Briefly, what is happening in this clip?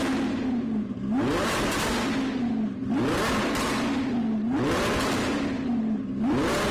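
Audi R8 Mk2 V10 Plus's 5.2-litre V10 through an Fi valved aftermarket exhaust, idling steadily.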